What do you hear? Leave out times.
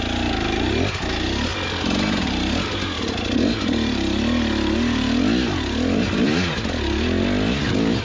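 KTM 300 XC two-stroke dirt bike engine running at low revs.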